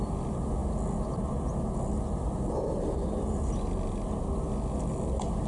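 Steady low rumbling background noise with no clear birdsong, and a single short click about five seconds in.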